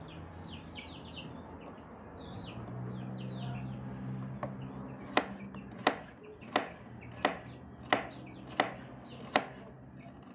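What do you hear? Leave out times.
Kitchen knife slicing bitter melon thinly on a wooden cutting board.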